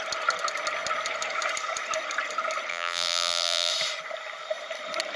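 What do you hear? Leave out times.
Underwater sound of a scuba diver breathing through a regulator.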